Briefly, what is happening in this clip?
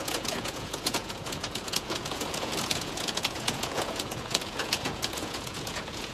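Rain and small hail drumming on a car's roof and windshield, heard from inside the car as a dense, continuous patter of sharp taps. The storm is easing after a spell of large hail.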